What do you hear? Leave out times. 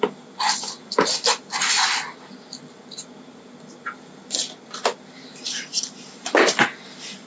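A smartphone box and its packaging being handled and opened.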